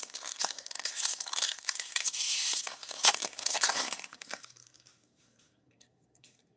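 Foil hockey card pack wrapper being torn open and crinkled by hand: a dense rustling crinkle that stops about four and a half seconds in.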